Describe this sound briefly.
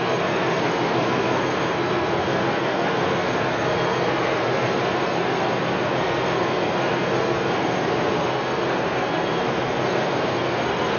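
Steady, loud machinery drone of a ship's engine room.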